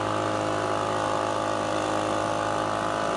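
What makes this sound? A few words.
leaf blower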